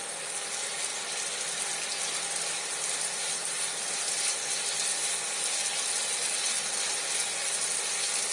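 Yellow silicone spatula stirring boiled black chickpeas in masala in a non-stick frying pan: a steady scraping and sizzling, over a faint steady hum.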